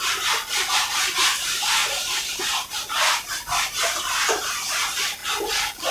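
A whiteboard being wiped clean by hand: faint rubbing swishes in quick repeated back-and-forth strokes, about two to three a second.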